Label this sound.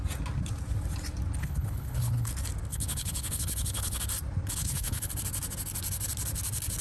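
scraping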